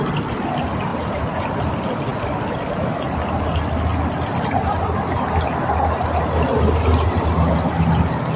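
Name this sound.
creek water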